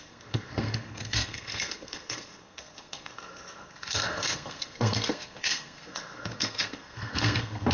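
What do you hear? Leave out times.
Plastic parts of a Transformers action figure clicking, snapping and rubbing as it is handled and folded through its transformation.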